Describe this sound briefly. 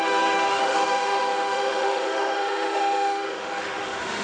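A CSX ES44DC diesel locomotive sounding its multi-tone air horn in the grade-crossing pattern.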